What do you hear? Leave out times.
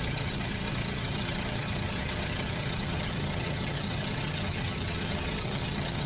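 Volvo excavator's diesel engine running steadily, with no breaks or changes in level.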